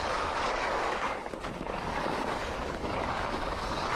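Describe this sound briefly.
Head WorldCup Rebels i.Speed race skis carving and scraping on groomed piste snow, with wind rumbling on the microphone. The scraping swells and eases a few times.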